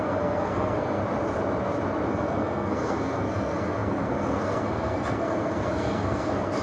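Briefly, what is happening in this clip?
MTR M-Train electric multiple unit heard from inside the carriage while running at speed between stations: a steady rumble of wheels on rail, with a hum that slowly drops in pitch.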